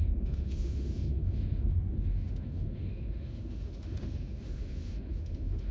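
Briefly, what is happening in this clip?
A car being driven through town streets.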